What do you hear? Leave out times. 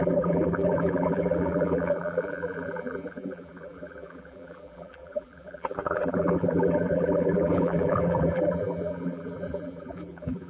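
Scuba diver breathing through a regulator underwater.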